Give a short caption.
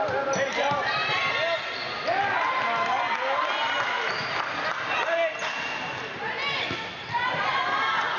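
Volleyball being played in a large gymnasium: repeated sharp hits and bounces of the ball, echoing, with players and spectators calling and shouting throughout.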